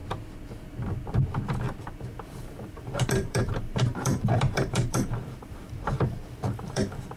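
Plastic embroidery hoop being fitted back onto an embroidery machine's carriage arm: a series of sharp clicks and rattles, with a quick run of them about three to five seconds in and one more near the end.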